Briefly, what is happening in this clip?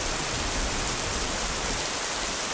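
Steady rain, an even hiss, with low rolling rumbles of thunder under it.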